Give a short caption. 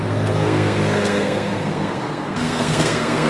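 A motor vehicle engine running steadily, its pitch shifting a little now and then.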